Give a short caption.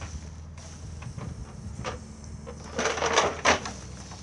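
Truck-mounted hydraulic loader crane running with a steady engine and hydraulic drone while its grapple lowers a plastic-wrapped round bale into a steel container.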